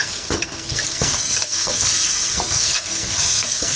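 Chopped onions, green chillies and capsicum sizzling in a stainless steel kadai while a slotted steel spatula stirs them. The spatula scrapes and clinks against the pan at an irregular pace, several times a second.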